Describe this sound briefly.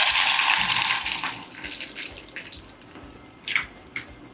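A breaded beef steak deep-frying in hot oil.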